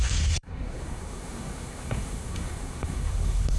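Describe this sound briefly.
A pig grunting from its pen, over footsteps through grass and dry leaves and wind rumbling on the microphone.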